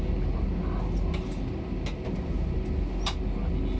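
Steady low rumble inside a jet airliner's cabin as the plane rolls along the ground, with a faint steady hum and a few sharp clicks.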